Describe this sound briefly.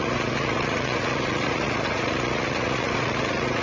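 Chicken meat and bone grinder running steadily under its motor, a constant hum while it minces chicken into the bucket.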